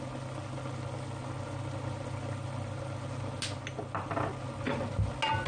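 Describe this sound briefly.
Onion and carrot sauce simmering in a pan.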